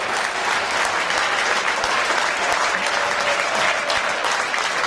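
Football crowd in a stand applauding, many people clapping at once in a dense, steady patter.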